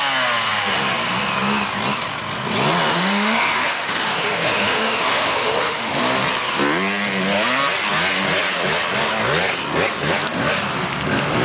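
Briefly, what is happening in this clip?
Off-road dirt bike engines revving hard and dropping back again and again, the pitch rising and falling with each twist of the throttle, at times more than one bike at once.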